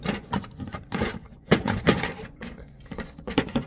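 Irregular clicks, taps and light knocks of hardware being handled: a slideout roller and its metal shoe being fitted into place by hand under an RV slideout.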